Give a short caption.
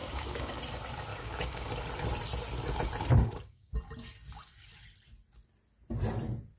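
Kitchen mixer tap running water into a stainless steel sink.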